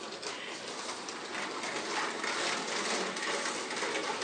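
A Lego passenger train running on plastic track: its motor whirring and its wheels clicking rapidly and unevenly over the rail joints.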